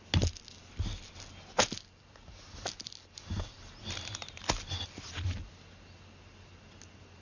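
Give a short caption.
Small metal bell on a feather cat teaser toy jingling as the toy is jiggled, in a series of quick shakes with a thin high ring.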